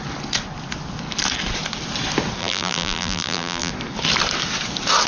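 Scattered small metal clicks and glove rustles from hands working a C-clamp fitted with a socket, pressing the master link of a new motorcycle drive chain.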